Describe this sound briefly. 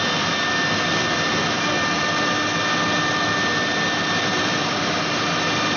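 CC-M1325AC3 CNC door router's horizontal spindle running at speed, its bit cutting into the edge of a solid-wood panel: a steady high whine over a constant rushing noise.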